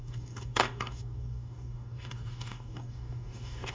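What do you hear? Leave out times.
Desk handling sounds.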